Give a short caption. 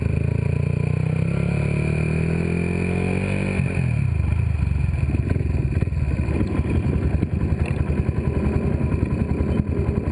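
Suzuki Raider 150 motorcycle engine, a single-cylinder four-stroke, heard from a camera mounted on the bike as it pulls away and rides along.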